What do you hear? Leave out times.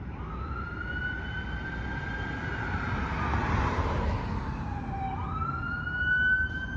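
Fire engine's siren wailing as the truck approaches and passes.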